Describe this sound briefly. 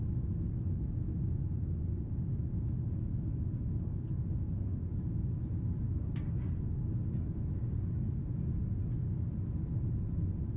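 Steady low rumble of a Boeing 787-9's engines and rushing air heard inside the passenger cabin in flight, with a faint thin whine that drifts slightly lower in pitch. A few small clicks come through, a cluster early and one past the three-quarter mark.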